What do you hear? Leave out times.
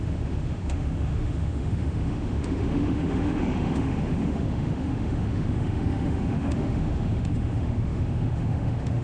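Steady low road and engine rumble inside a moving car's cabin.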